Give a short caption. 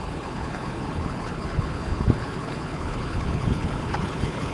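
Steady low rumble of motor vehicles, with a few faint clicks.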